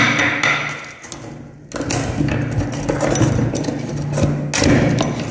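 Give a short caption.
Hard-candy lollipops cracking and crunching in a hand-cranked metal meat grinder.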